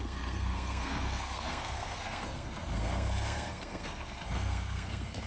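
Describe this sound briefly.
Tyres of a Tata Punch rolling through wet slush and mud as the car drives slowly away, a steady watery hiss. Wind gusts on the microphone add an uneven low rumble.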